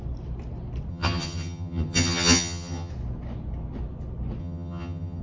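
Eating sounds: chewing a wheat cracker spread with liver pâté, with a couple of short, louder noisy mouth sounds a little past one and a half seconds in.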